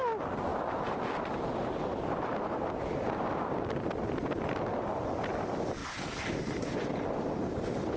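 Wind rushing over the camera microphone and skis scraping across the snow during a downhill ski run, with a brief dip about five and a half seconds in. A short falling squeal right at the start.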